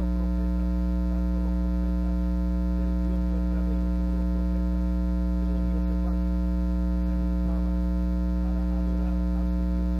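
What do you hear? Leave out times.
Steady electrical mains hum in the live-stream's sound-system feed: a constant low buzz with many steady overtones that does not change.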